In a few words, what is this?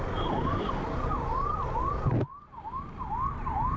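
siren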